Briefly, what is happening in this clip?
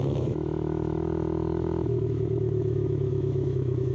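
A small pit bike's engine running under throttle while riding.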